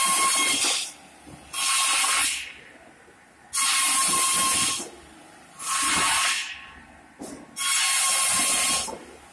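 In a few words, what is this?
cross-cut saw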